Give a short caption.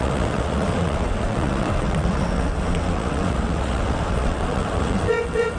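Diesel locomotive rumbling steadily.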